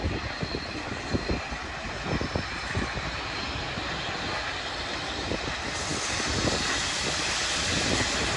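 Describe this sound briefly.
Reading & Northern 2102, a 4-8-4 steam locomotive, approaching and passing close by.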